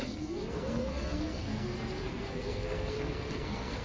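Electric city bus pulling away from a stop: the drive motor's whine rises in pitch over the first second or two as the bus accelerates, then levels off, over steady cabin and road noise.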